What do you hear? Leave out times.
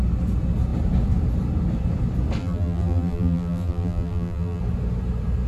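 CTA 5000-series rapid transit car running between stations, heard inside the cabin: a steady low rumble of wheels on the rails.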